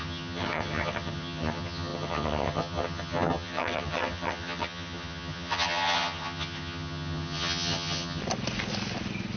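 Hand mixing sliced bitter gourd into a wet masala paste in a steel bowl: irregular squelches, rustles and clicks of the slices against the bowl, as more raw slices are tipped in from a plate.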